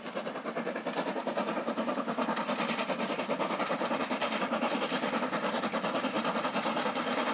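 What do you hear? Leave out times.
Steam-hauled passenger train running past on the West Highland line, with the rapid clickety-clack of carriage wheels over the rail joints.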